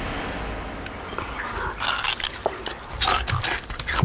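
A bonobo feeding on a stalk makes a few sharp cracks in the middle and a short low sound near the end, against a steady high, thin whine.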